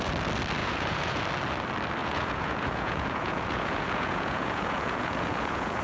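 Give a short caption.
Motorboat engine running steadily while the boat cruises.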